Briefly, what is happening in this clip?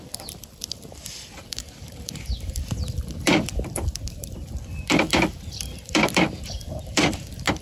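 Wood fire crackling in a pit of burning logs and embers.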